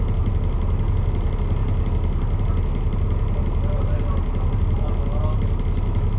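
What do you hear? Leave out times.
Alexander Dennis Enviro400 double-decker bus's diesel engine idling steadily while the bus stands at a stop, heard from inside the bus, with a deep, even throb.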